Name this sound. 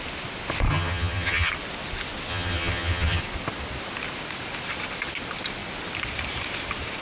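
footsteps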